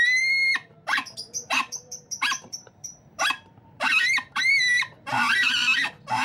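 Handmade PVC wild boar call blown with its front end covered, giving high, wavering pig-like squeals: a long squeal, a quick run of short chirps, then four more squeals in the second half.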